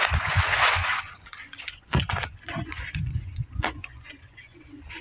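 A long-handled hoe digging into soil and tree roots: two sharp strikes about a second and a half apart, with softer thuds of earth between and scraping through the loose dirt in the first second.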